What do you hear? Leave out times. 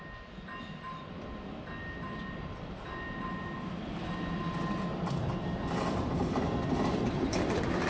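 Czech class 181 electric locomotive 181 150-4 approaching and passing close by.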